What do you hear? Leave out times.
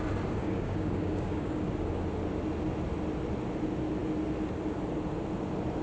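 A vehicle passing.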